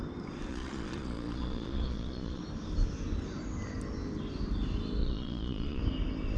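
Birds singing in the riverside trees, short high phrases coming and going, over a steady low rumble.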